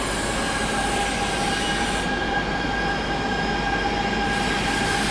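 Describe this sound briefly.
E926 East-i Shinkansen test train rolling slowly along a station platform, a steady rumble with a high whining tone that slowly falls in pitch.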